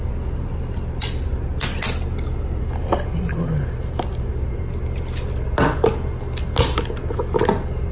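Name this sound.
whipped cream can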